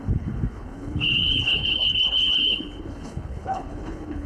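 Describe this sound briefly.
Domestic racing pigeons cooing at the loft in low, repeated calls.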